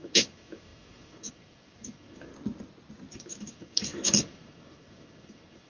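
A few faint clicks of a lock pick working the pin tumblers inside a pin-tumbler lock, likely pins clicking as they are lifted: a single click near the start, a tiny one after a second and a half, and a short cluster of clicks about three and a half seconds in, in near silence.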